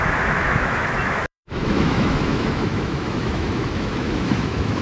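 Sea surf washing over shore rocks, mixed with wind on the microphone: a steady rushing hiss. It cuts out for a moment about one and a half seconds in, then carries on deeper.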